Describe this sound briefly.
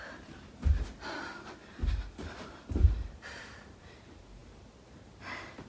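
A person breathing hard with gasping breaths during burpees, and about four dull thuds of hands and feet landing on a carpeted floor.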